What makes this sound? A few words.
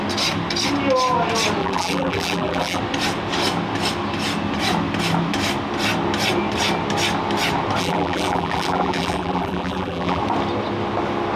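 hoof rasp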